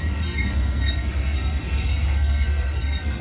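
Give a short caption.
A GE C40-9W diesel-electric locomotive approaches at the head of a freight train. Its V16 diesel engine makes a low rumble that grows steadily louder as it nears.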